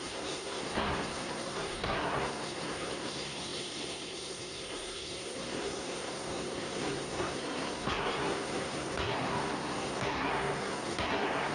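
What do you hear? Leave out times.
6-ton hydraulic die-forging hammer striking a hot crankshaft blank.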